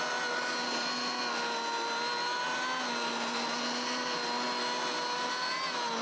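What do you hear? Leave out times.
Milwaukee M18 Fuel cordless electric chainsaw cutting through a dead fallen tree trunk.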